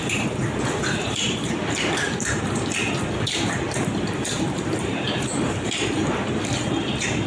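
Wet eating sounds: fingers squishing and tearing gravy-soaked parotta on a steel plate, with chewing, heard as irregular short wet clicks and smacks.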